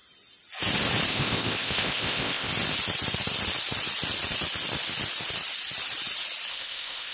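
Stovetop pressure cooker whistling: steam blows out past the weighted valve with a loud, steady hiss that starts suddenly about half a second in. This single whistle marks the end of the pressure-cooking of the mutton keema.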